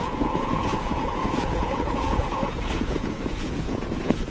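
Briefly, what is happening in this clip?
Mountain bike coasting down a track of packed snow: tyre rumble and rattling knocks from the bike over the bumps.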